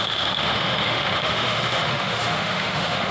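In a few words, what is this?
tractor engine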